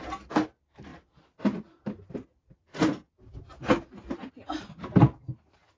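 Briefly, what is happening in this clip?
Wooden kitchen cupboard being rummaged through for a cup.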